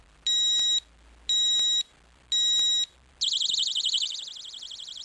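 Xena disc-lock alarm going off: half-second high-pitched beeps, one a second, then about three and a half seconds in it switches to a continuous warbling siren. It is the alarm's warning beeps followed by its full 110-decibel alarm.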